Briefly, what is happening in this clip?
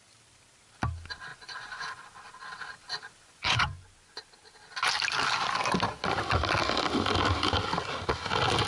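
An underwater action camera being lowered through a hole in the ice.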